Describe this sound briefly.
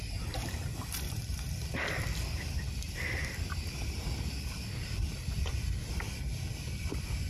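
Texas Longhorn cattle drinking from a water tub.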